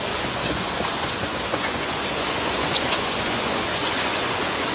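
Shallow stream running steadily over rocks, with a few faint light splashes from wading in the water.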